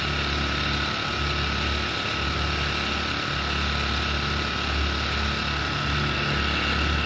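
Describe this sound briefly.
Small outboard motor on a fishing kayak running steadily with an even, unchanging hum.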